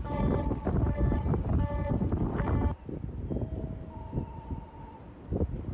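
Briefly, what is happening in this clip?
Electric commuter train pulling out of the platform and moving away. Its running noise.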